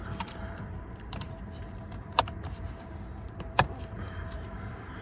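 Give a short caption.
Sharp plastic clicks and taps from a Mercedes W203 combination switch housing being pried off the steering column with a screwdriver. There are three or four separate clicks.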